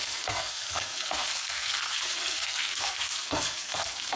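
Diced green peppers and tomato sizzling in oil in a frying pan, with a steady hiss, while a spatula stirs them, scraping and knocking against the pan at irregular moments.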